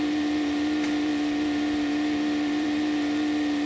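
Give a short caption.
Belt-driven circular sawmill running free with no cut: its power unit and spinning blade give a steady pitched drone.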